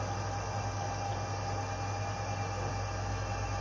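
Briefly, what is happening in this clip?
Metal lathe running steadily, turning a steel blank while the tool bit cuts across its face: an even hum with a steady whine above it.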